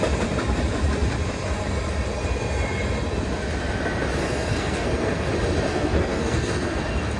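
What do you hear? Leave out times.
Freight cars of a BNSF mixed freight train rolling past close by: a steady heavy rumble of steel wheels on the rails, with some clickety-clack of wheels over the rail joints.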